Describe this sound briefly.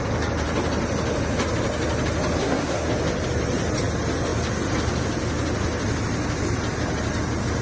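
Massey Ferguson 6028 tractor driving a tractor-mounted multi-crop thresher while it threshes: a loud, steady mechanical din over a low engine hum.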